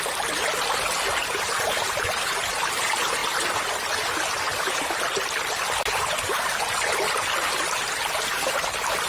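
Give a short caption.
Shallow stream flowing over rocks, a steady trickling and babbling rush of water.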